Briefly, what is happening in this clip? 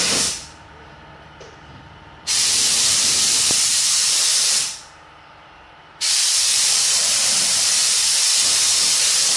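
Compressed-air spray gun (Iwata Airgunza 1.3) hissing in bursts as it sprays clear coat. Several quick spurts come first.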